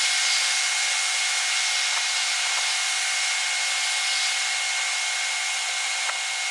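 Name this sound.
hiss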